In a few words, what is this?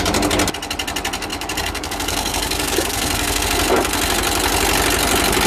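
wood lathe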